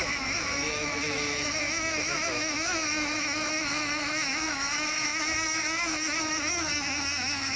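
3.5 cc nitro engine of a radio-controlled boat running at speed, a buzzing whine whose pitch wavers up and down.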